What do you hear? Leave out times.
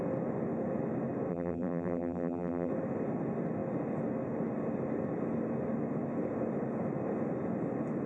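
Airbus A320 cabin noise shortly after takeoff, heard from a window seat over the wing: a steady, unchanging rush of jet engine and airflow noise with a faint steady hum running through it.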